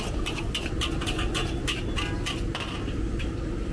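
Metal spatula scraping and clanking against a large steel wok as noodles are stir-fried, several quick strikes a second that thin out near the end. A steady low rumble runs underneath.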